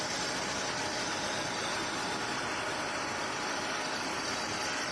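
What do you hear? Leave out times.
Pet food extrusion line running: steady mechanical noise from the extruder and conveyors, with a thin steady whine through it, easing a little in the latter part.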